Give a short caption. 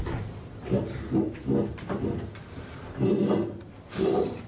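A person's voice in a lecture room, a few short indistinct utterances too faint or muffled to make out as words, with several sharp clicks or knocks in between.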